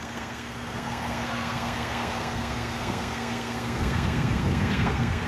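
A steady low hum holding one constant tone, with wind buffeting the microphone that grows louder over the last two seconds.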